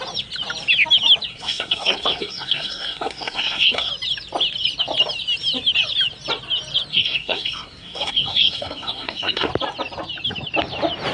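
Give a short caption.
A flock of young chickens peeping over and over in short high chirps as they feed, with many sharp taps of beaks pecking mash from a plastic plate.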